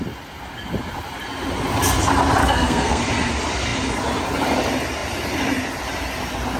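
Brightline passenger train passing close by at speed, its wheels running on the rails. It grows louder about one and a half seconds in, stays loud, and eases a little near the end.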